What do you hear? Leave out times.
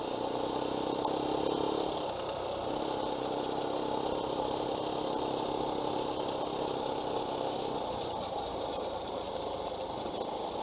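Off-road dirt bike engine running under way on a rough trail.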